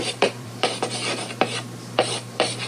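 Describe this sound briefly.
Chalk writing on a blackboard.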